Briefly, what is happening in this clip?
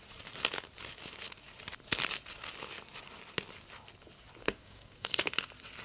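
Blocks of dyed gym chalk being crumbled and crushed: a dense, irregular run of crunches and crackles, with louder clusters of snaps now and then.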